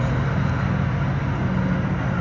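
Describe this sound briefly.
A motor vehicle engine running steadily: a low, even drone that cuts in and out abruptly.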